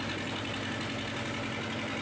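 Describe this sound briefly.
A 'Dong-Dong' 2105A two-cylinder diesel engine running steadily at working speed, driving a Heller Seiyu rice huller and polisher while rice is being milled.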